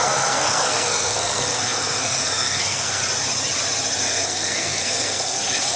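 Steady trilling of insects in the trackside grass, with a higher buzzing tone that comes in about a second in and again near the end.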